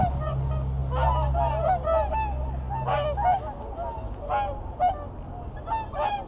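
A flock of swans calling: many short honking calls, overlapping in quick succession, thickest about half a second in and again around two and a half seconds in.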